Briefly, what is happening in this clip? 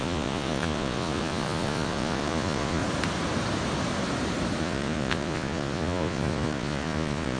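Ocean surf breaking and washing up a sandy beach: a steady, unbroken rush of waves.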